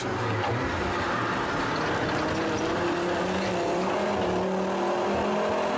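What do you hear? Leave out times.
Tuned Volvo 850 T5R's turbocharged inline five-cylinder engine, heard from inside the cabin, running hard. Its note rises and falls repeatedly as the car accelerates and lifts for corners.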